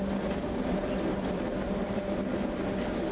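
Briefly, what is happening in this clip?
Manx Electric Railway tramcar running on its track, with a steady motor hum and the rumble and rattle of the car.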